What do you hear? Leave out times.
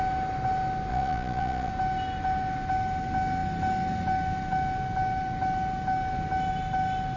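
Railway level-crossing warning alarm sounding one steady high tone without a break, over the idling of waiting buses and motorcycles.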